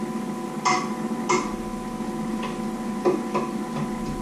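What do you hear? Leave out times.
A utensil clinks against a metal mixing bowl while food is stirred.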